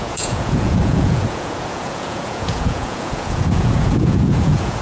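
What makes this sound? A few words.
wind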